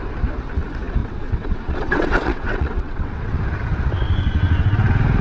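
Scooter engine running as it is ridden at low speed, with wind noise on the microphone. There are a few short knocks about two seconds in.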